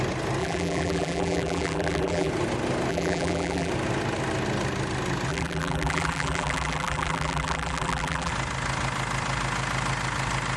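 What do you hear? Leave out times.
Mercedes C220 CDI's four-cylinder diesel idling steadily with the electric radiator cooling fan running.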